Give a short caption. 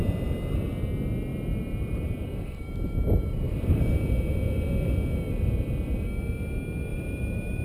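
Wind rushing over the camera microphone in flight on a paraglider, with several faint steady high tones that drift slowly in pitch.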